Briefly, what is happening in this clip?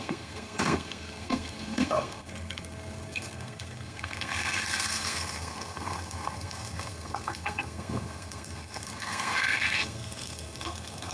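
Beaten egg sizzling faintly in a nonstick pan as a rolled omelette (gyeran-mari) is turned with two wooden spatulas.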